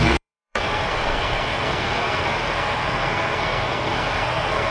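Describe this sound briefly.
A train passing close by: a heavy low rumble with a whine that falls in pitch.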